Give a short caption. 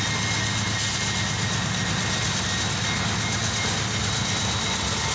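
GE diesel freight locomotives, CSX Dash 8-40CW units in the lead, approaching and passing with their engines running in a steady low drone that grows a little louder as they draw near.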